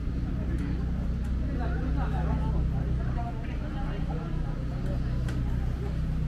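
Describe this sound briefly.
Outdoor street ambience: people talking and a steady low hum.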